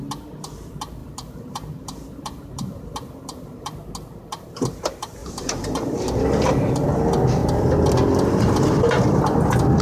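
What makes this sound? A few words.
thunder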